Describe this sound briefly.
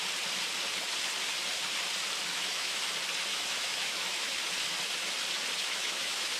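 Upper cascade of a waterfall pouring steadily: an even, unbroken rushing hiss of falling water.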